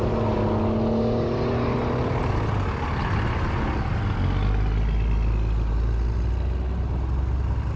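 Yamaha Smax 155 scooter's single-cylinder engine running steadily at road speed. A low rumble grows louder about halfway through.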